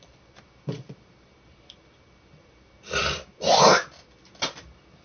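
Two short breathy puffs of air close to the microphone, the second louder, then a brief sharp click about a second later; a faint tap of handling comes before them.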